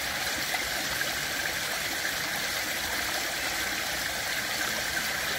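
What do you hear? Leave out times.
Water of a small stream running and spilling through a beaver dam of sticks, a steady rushing trickle.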